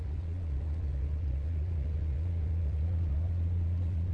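A deep, steady low rumble with almost nothing above the bass, holding at an even level.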